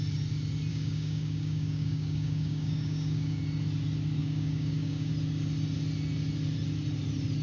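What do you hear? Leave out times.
New Holland CX8080 combine harvester running steadily while harvesting barley. Its engine and threshing gear make a deep, even drone that holds constant throughout.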